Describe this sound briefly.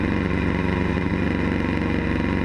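Motorcycle engine running steadily while the bike is ridden along a road.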